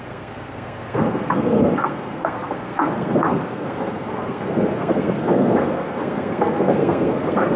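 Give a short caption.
Hoofbeats of a horse and rider approaching on dirt, uneven and irregular.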